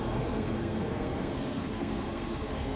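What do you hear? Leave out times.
Steady hum and hiss of industrial machinery running, with a low drone and a few faint steady tones.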